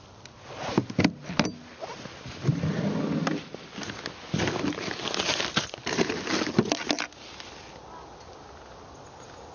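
Bags being pulled out of an aluminium motorcycle top case: rustling fabric with sharp clicks and knocks against the case for several seconds, stopping suddenly a little past halfway. Faint bird chirps follow.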